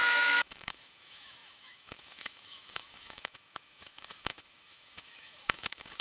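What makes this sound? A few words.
wood lathe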